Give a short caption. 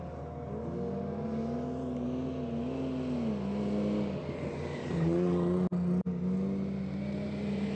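Toyota Land Cruiser engine revving hard while driving up a sand dune, its pitch dropping and climbing again several times as the throttle is worked.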